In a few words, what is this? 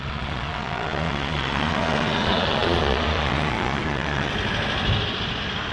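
car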